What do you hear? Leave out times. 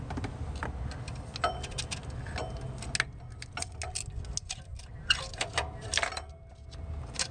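Metal clinking and scraping as a new aluminium water pump is handled and set into place on a Toyota 5S-FE engine block. Many sharp clicks and clinks, a few ringing briefly, over a steady low rumble.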